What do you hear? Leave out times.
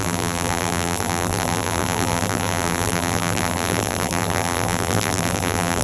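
Steady rain falling.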